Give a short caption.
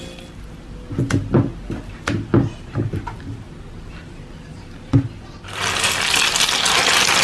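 Kitchen cooking sounds: a few sharp knocks of utensils or dishes.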